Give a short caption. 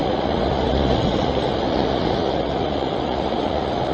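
Ocean surf washing and breaking, with wind buffeting the microphone.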